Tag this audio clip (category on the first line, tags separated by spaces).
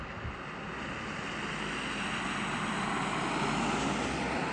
Soundscapes > Urban
city car tyres driving